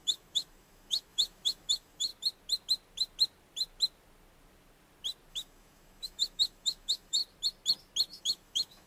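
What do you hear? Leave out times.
Baby chicks peeping.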